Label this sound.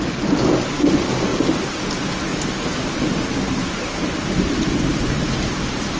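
thunderstorm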